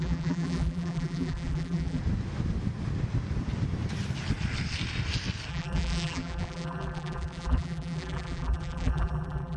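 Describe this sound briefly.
Wind buffeting the microphone of a camera moving at downhill longboarding speed: a steady low rumble.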